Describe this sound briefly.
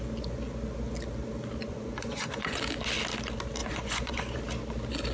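Crunchy snack chips being chewed close to the microphone, with scattered crisp crunches and clicks.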